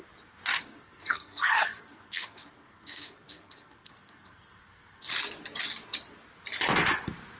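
Ballpoint pen scratching across sketchbook paper in many short, quick, irregular strokes.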